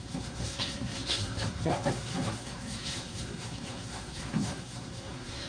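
Wire whisk stirring a thin sauce in a stainless steel saucepan, its wires scraping and tapping against the pan in an uneven rhythm, with one louder knock about one and a half seconds in.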